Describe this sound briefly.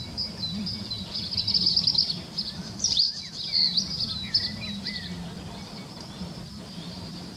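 Songbird singing.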